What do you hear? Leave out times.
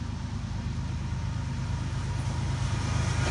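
BNSF diesel freight locomotives running past, a low engine drone that grows louder as they come close, with rising wheel-on-rail noise.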